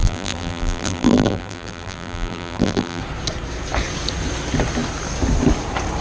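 Fillet knife cutting through a fish and knocking against a plastic cutting board: irregular knocks and scrapes, the loudest about a second in.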